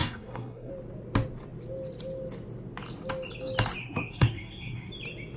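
A few sharp plastic clicks and short squeaky chirps as keycaps are pried off the AJAZZ AK992 mechanical keyboard's hot-swap switches with a keycap puller.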